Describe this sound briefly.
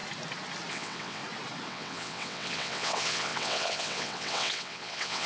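After a brief silence, a steady outdoor hiss like wind on the microphone.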